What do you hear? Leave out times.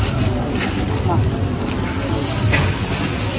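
Thai roti dough sizzling in hot oil on a large flat round griddle, a steady hiss over a low hum, with voices talking at times.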